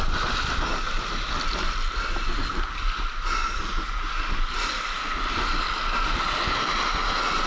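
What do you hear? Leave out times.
Water washing and splashing around a stand-up paddleboard and its paddle.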